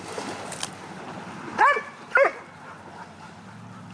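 Water splashing in a swimming pool, then a dog barks twice, about half a second apart, some one and a half seconds in.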